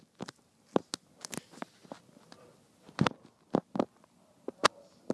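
Irregular sharp clicks and taps on a hardwood floor from a kitten chasing and batting a small white ball, with uneven gaps between them.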